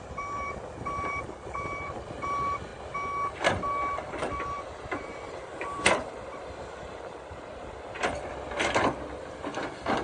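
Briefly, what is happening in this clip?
Cat 312B hydraulic excavator's diesel engine running under load while it digs.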